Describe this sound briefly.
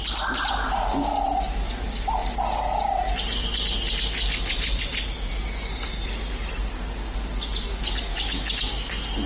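Wild birds calling.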